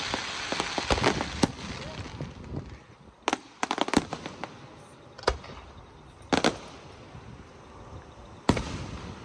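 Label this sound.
fireworks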